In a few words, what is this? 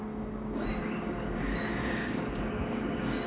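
copier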